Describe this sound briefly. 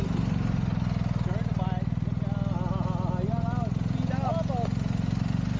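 Motorcycle engine running steadily at low revs close by as the bike rides slowly through a U-turn exercise.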